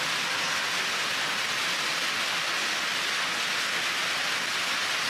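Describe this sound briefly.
Rain falling steadily on a tin roof, an even hiss with no breaks.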